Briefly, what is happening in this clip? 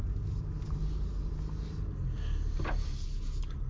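Mercedes-Benz GLC 220d's four-cylinder diesel engine heard from inside the cabin.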